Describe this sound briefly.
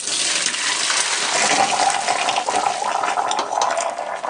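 Boiled noodles being drained at a stainless steel sink.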